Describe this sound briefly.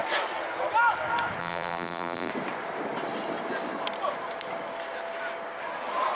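Players and coaches shouting on a football sideline.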